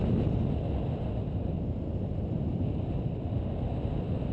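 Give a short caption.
Wind from the paraglider's flight buffeting the pole-mounted action camera's microphone.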